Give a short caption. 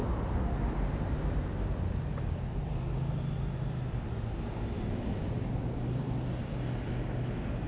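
City street traffic: a steady hum of engines and tyres.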